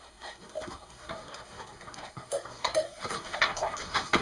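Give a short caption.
Sheep bleating a few short times in a barn.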